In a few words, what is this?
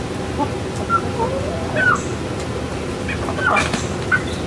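chicken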